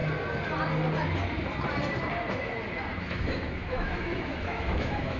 The plaza in front of the temple, Very many children are playing games, Zoom H4n+ Soundman OKM II
Shuilin Township, 雲151鄉道